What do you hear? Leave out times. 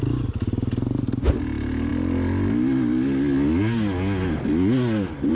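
Two-stroke KTM 300 EXC enduro bike engine revving up and down over and over as it picks its way over rough ground, with clatter and knocks from the bike over rocks and roots.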